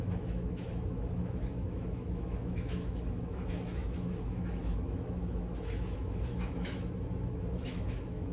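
Steady low machine hum, with short scuffs and knocks of laundry and a plastic basin being handled every second or so.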